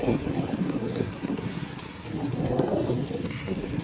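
Loud low rumbling noise without any clear pitch, swelling and easing in irregular surges, strongest at the start and again about three seconds in.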